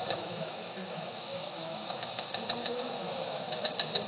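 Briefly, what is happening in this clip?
Onions and celery sweating in butter in a stockpot, a steady sizzle, with a wooden spoon stirring and scraping through them.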